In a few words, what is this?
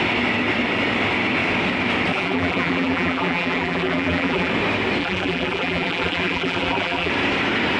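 train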